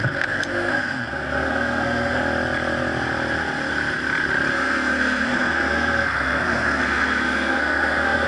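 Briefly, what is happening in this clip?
Off-road vehicle engine running continuously as it drives a rough dirt trail.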